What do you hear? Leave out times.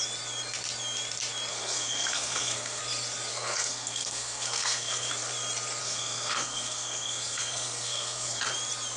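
Green Star Twin Gear juicer running, a slow masticating juicer: a steady motor hum under irregular crackling and snapping as its twin gears crush leafy greens pushed down the feed chute. A faint, high wavering whine comes and goes over the hum.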